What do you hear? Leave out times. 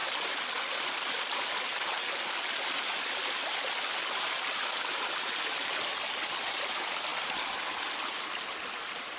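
Shallow rocky stream running and splashing over stones, close to the microphone.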